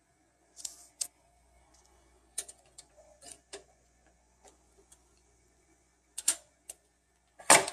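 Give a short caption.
Automatic record changer of a 1960 Grundig Majestic console stereo cycling: a run of irregular mechanical clicks and clunks.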